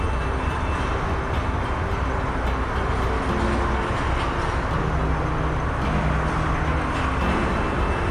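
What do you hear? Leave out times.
UD Quester GWE 370 truck's diesel engine running steadily as the rig moves slowly under heavy load, heard from on board with a deep, constant rumble and road noise.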